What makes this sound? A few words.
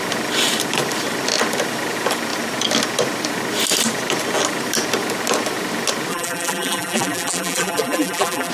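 loom hook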